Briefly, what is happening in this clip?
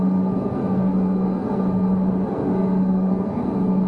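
Steady aircraft cabin noise heard from inside a plane.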